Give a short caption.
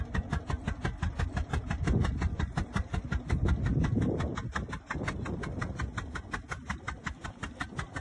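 The horizontal two-cylinder engine of an International Harvester Titan 10-20 vintage tractor runs under load as it pulls a plough, making a steady, even rhythm of exhaust beats.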